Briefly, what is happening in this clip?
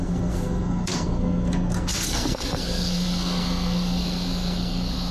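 LIRR M7 railcar toilet flushing.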